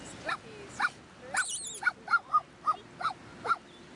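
A dog yipping: a string of short, high barks, quickening to about four a second in the second half, with a brief high, wavering whine about one and a half seconds in.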